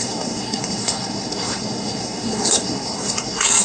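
Two loud crunching bites into a crisp fried cracker near the end, over a steady high chirring of insects.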